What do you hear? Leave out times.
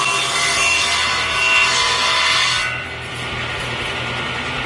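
Table saw running.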